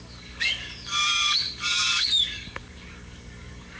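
A bird gives two harsh squawks, each about half a second long, after a brief chirp.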